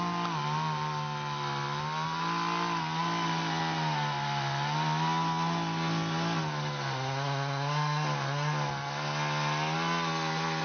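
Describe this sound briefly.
Chainsaw running under load as it cuts through a tree trunk for felling. The engine note wavers slightly throughout.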